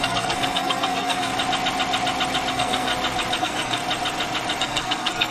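GM L83 5.3-litre V8 idling, with a quick, even ticking over the engine sound. It is a slow top-end tick from the valvetrain, which the mechanic suspects is a lifter, on an engine with a misfire on cylinder 3.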